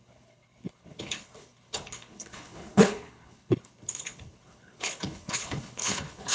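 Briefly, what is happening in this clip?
Hand ratchet wrench turning a hardtop bolt.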